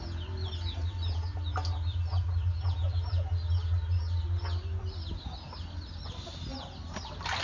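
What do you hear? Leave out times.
Chickens: a continuous run of short, high, rapid cheeps with a few low clucks, over a steady low hum.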